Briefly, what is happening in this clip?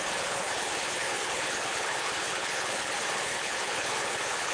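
Simplicity garden tractor's engine running steadily.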